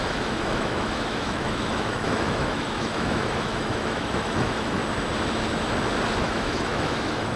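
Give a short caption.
Steady rush of airflow over the onboard camera of a Bixler 2 foam RC plane in flight, mixed with the steady drone of its Turnigy brushless motor and 8x5 pusher propeller, with a low steady hum underneath.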